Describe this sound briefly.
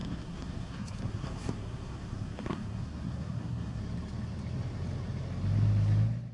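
A four-wheel-drive vehicle's engine runs with a low hum as it drives off along a dirt track and slowly fades, with scattered sharp clicks and knocks.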